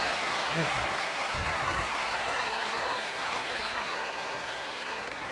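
A large audience clapping, the applause slowly fading away.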